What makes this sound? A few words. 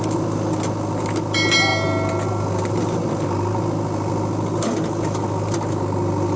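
engine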